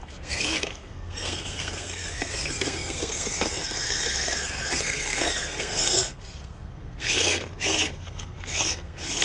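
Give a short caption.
1:18-scale FMS Toyota FJ Cruiser RC crawler's small electric motor and gears whining as it drives through piled ice pellets, the tyres crunching the ice. It stops and starts several times.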